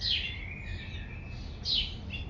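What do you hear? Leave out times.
A sparrow chirping.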